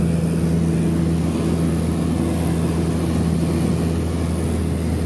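Light aircraft's engine and propeller running steadily at takeoff power, heard inside the cabin as a loud, even drone.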